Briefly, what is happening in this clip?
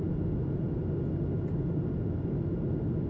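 Steady in-flight cabin noise from a window seat over the wing of a Boeing 737-800: a dense, low rush of the CFM56 engines and airflow, with a faint steady high whine above it.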